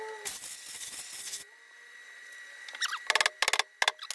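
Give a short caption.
Sharp metallic clicks and knocks from working the tack-welded steel bottom door skin of a Volkswagen Super Beetle door.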